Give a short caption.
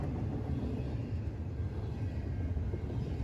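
Norfolk Southern double-stack intermodal freight train passing close by: a loud, steady rumble and clatter of steel wheels on the rails.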